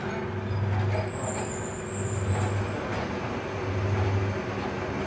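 Zip endurance tester running: a steady machine hum whose low drone swells and fades in a slow, even rhythm, about once every one and a half to two seconds, as the mechanism works through its opening and closing cycles.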